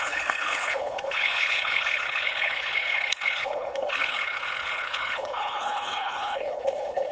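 Electric motors of an XCMG remote-control model excavator whining as the boom, arm and bucket move. The whine starts, stops and changes pitch every second or so as different motions begin and end.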